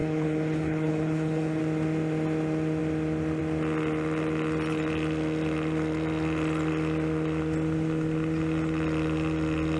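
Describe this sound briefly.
Cessna 172 piston engine and propeller running at low power while rolling out and taxiing. It is heard from inside the cockpit.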